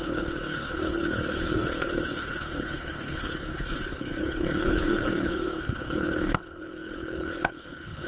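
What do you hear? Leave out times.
Dirt bike engine running under way, its pitch and loudness rising and falling with the throttle, with several sharp knocks scattered through it.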